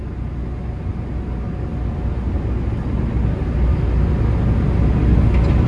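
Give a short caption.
Deep, steady rumble of ship's machinery with a rushing noise over it, growing steadily louder.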